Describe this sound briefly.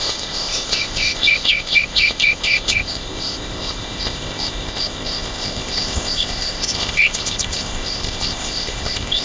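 Woodland birds calling and singing.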